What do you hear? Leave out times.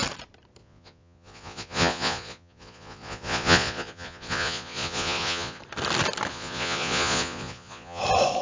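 Clear plastic bag around a camera body crinkling and rustling as it is handled and pulled off, in bouts with short pauses.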